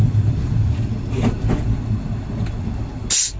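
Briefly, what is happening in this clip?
Plasser & Theurer PLM 07-275 switch tamping machine travelling along the track, heard from inside its cab: a steady low drone of its diesel engine and the rumble of the running gear.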